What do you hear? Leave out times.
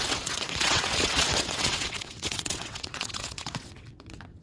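Small plastic bags of diamond-painting drills crinkling and rustling as they are picked up and sorted by hand.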